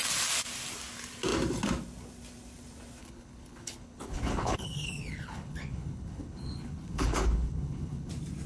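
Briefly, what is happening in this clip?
Food frying in hot oil in a pan, a steady sizzle.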